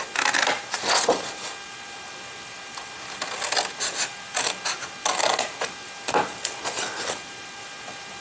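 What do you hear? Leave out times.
Small craft scissors snipping through red cardstock in several short runs of quick cuts, with pauses between the runs.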